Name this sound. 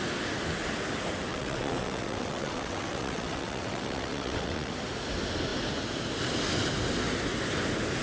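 ocean surf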